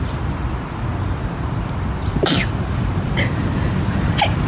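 A person sneezing, which the sneezer puts down to allergies: one loud sneeze about halfway through, then a short sharp one and a fuller sneeze near the end.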